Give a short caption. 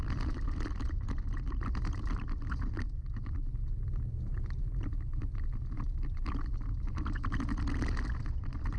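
Cabin noise of a Chevrolet Colorado ZR2 pickup driving on a gravel dirt road: a steady low rumble of tyres and engine with constant rattling and clicking from the rough surface.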